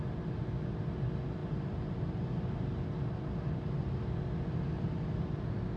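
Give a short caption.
Seat Ibiza's naturally aspirated 1.0-litre three-cylinder engine held steady just over 6,000 rpm in fifth gear at full throttle near top speed, about 207 km/h. It is heard inside the cabin, mixed with wind and road noise.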